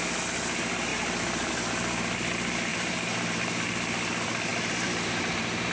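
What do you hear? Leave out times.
Outrigger boat's engine running steadily underway, a constant low drone with a few steady tones under an even hiss.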